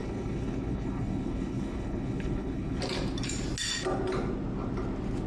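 Steel wrenches clinking and scraping against threaded pipe fittings as the air line is tightened at the compressor outlet, in a short cluster of metallic clinks about three to four seconds in and another near the end. Under it runs a steady low machine hum.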